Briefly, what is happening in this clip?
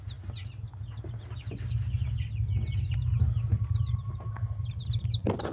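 A brood of young Aseel chicks peeping: many short, high cheeps overlapping one another.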